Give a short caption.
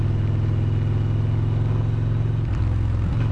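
Motorcycle engine running steadily under way, picked up close by the bike-mounted camera.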